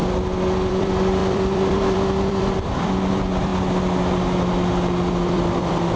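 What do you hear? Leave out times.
Yamaha FZ6's 600 cc inline-four engine under way, with wind rushing over the microphone.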